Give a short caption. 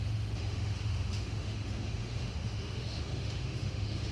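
Steady low outdoor rumble, with a few short, high rising bird chirps.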